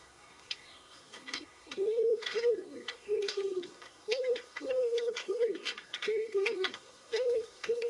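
A pigeon cooing, a run of repeated low notes, each held and then dropping at the end, starting about one and a half seconds in. Light clicks and taps from the metal chair frame being handled and lined up sound underneath.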